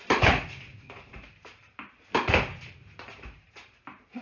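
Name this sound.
tennis racket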